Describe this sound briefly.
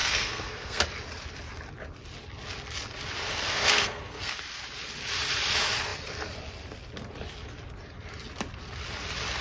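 Soaked sponge squeezed and kneaded by gloved hands in a basin of thick cleanser suds: wet squelching and sloshing that swells and eases.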